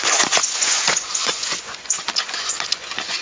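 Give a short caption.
Close handling noise from a camera being wedged into place: irregular clicks, taps and knocks over rustling, a few of them sharp and loud.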